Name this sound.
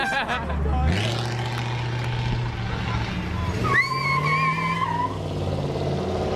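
car horn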